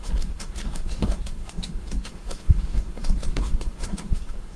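Knife chopping cisco finely on a cutting board: a quick, uneven run of light clicks and taps, several a second, with dull knocks from the board under them.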